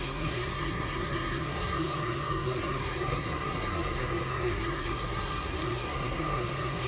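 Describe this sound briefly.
4-ton outdoor air-conditioning condenser running: compressor and condenser fan giving a steady, unchanging hum with one strong constant tone over a low rumble.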